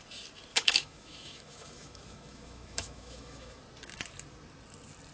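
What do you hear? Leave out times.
Silicone mould being flexed and peeled open by hand, the cast pieces cracking free.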